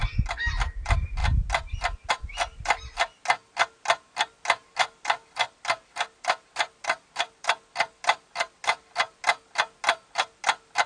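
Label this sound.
clock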